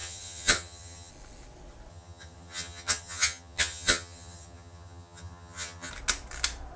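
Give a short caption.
Leica M2 rangefinder's mechanism being worked by hand with the back open.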